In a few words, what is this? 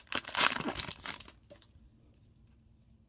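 card pack wrapper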